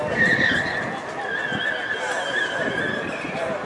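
Ford Fiesta ST's tyres squealing through a hard cornering turn, one long wavering squeal that starts just after the beginning and fades out near the end, with the car's engine running under load beneath it.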